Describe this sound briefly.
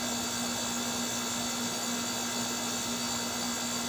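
Steady low hum with one constant tone and fainter high steady tones over a soft hiss, unchanging throughout.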